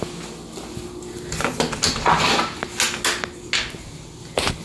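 An interior door being opened and walked through: several sharp clicks and knocks of its handle and latch, with a short rustle, over a faint steady hum.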